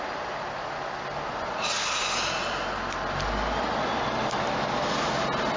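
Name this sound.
diesel railcar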